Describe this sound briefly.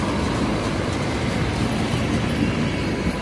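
ČD class 842 diesel railcar coupled to a control trailer passing by. A steady engine drone comes first.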